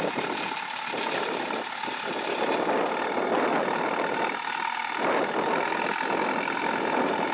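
Diesel engine of a JCB 3CX backhoe loader running steadily with a rattle, its high whine rising in pitch partway through, with two sharp knocks in the middle.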